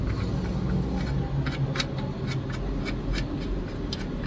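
Oil drain plug being screwed back into the oil pan by hand after the drain: irregular light clicks over a steady low hum.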